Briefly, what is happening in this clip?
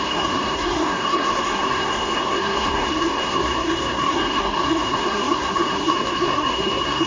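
Podiatry nail drill running with a steady high whine as its rotary burr grinds down a thickened toenail.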